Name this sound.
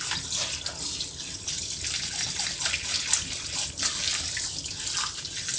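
water tap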